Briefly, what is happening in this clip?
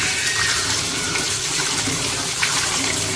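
Tap water running and splashing into a steel colander of chopped snail meat in a stainless steel sink, with a hand stirring and rubbing the pieces as they are rinsed.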